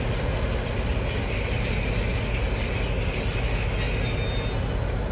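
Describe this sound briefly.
A rake of passenger coaches and a Class 47 diesel locomotive rolling slowly past over the rails, with a steady low rumble.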